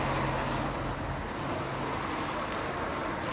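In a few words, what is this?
traffic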